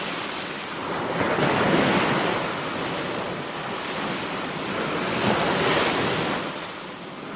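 North Sea waves breaking on a sandy beach, the surf swelling and falling back about every four seconds, with wind buffeting the microphone.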